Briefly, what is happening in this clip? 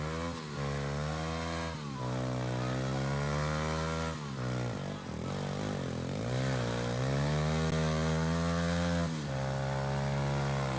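Small pit bike engine revved hard and held high, its pitch dipping and climbing back several times, while the bike is held in place and its rear tyre spins on the pavement in a stationary burnout.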